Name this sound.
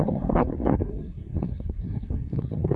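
wind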